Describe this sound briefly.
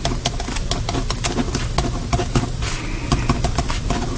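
Pen writing by hand on notebook paper: a dense, irregular run of light scratches and ticks from the pen tip, over a steady low hum.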